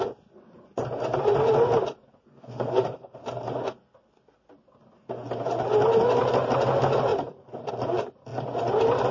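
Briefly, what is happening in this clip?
Electric sewing machine running a zigzag satin stitch in a series of stop-and-start runs.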